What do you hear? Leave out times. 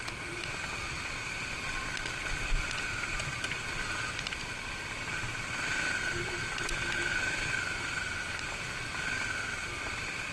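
Kawasaki dirt bike's engine running steadily as the bike rides slowly over a rough, stony trail.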